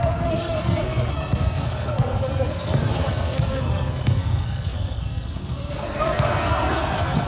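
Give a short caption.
Live indoor basketball play: a basketball bouncing on a hardwood court, with sneakers squeaking and players calling out, echoing in a large gym hall.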